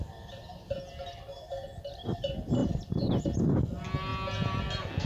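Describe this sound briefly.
Fighting-breed cattle lowing.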